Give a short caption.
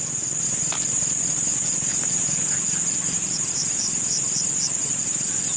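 Night insects, crickets, keeping up a steady high-pitched trill.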